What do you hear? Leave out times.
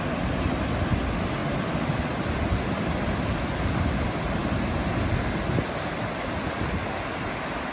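Steady rush of a fast, shallow river tumbling over rocks in white-water riffles.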